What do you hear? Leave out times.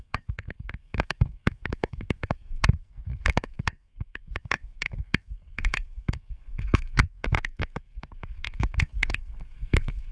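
Mountain bike jolting over a dirt singletrack: many irregular knocks and rattles from the bike and its handlebar-mounted camera over bumps and roots, over a low rumble of wind and rolling tyres.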